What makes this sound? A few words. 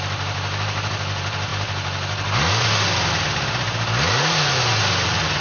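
motorcycle engine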